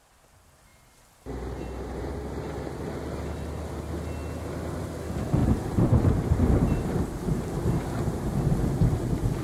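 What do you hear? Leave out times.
Recorded heavy rain with rolling thunder.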